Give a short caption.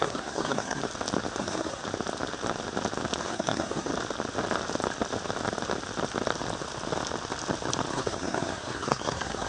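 Steady heavy rain hissing and pattering on surfaces, heard across several cut-together shots.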